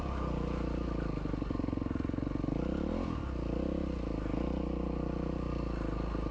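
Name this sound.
dirt bike engine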